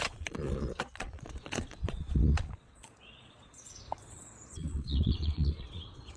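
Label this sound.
food chopper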